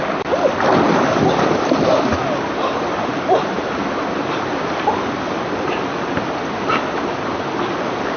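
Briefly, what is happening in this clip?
River water splashing.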